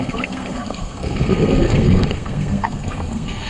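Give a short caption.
Scuba regulator breathing heard underwater, three breath cycles.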